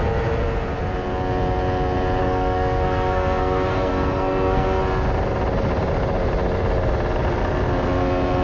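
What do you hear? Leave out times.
Lambretta scooter's two-stroke single-cylinder engine running at a steady cruising speed, under a heavy rush of riding wind.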